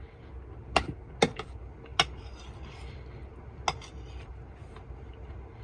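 Metal spoon clinking and scraping against a ceramic plate while scooping up food: four sharp clinks, with a short, softer scrape after the third.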